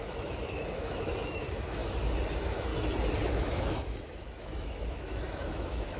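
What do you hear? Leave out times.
A train running on the rails: a steady rumble of wheels with faint wheel squeal.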